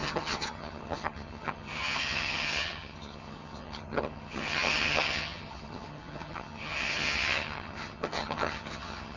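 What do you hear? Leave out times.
Foam packing blocks and a plastic bag handled while an appliance is packed: rubbing, rustling and light knocks and clicks.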